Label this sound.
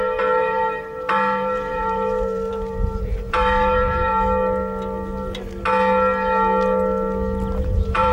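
church bell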